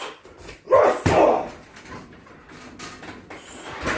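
A man breathing hard between kicking combinations, with two loud, heavy breaths about a second in and another near the end.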